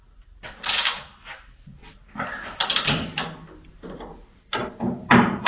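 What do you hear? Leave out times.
Metal knocks at the moulder's cutter-head mount: a few light clicks and scrapes.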